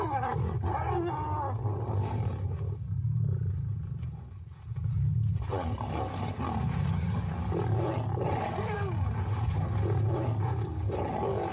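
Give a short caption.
Lions fighting: deep growling runs throughout, with higher, wavering snarls and yowls over it, as a lioness is mauled by rival lions.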